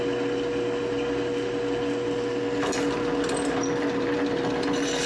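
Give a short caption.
Drill press running a hole saw through 1/4-inch aluminium plate.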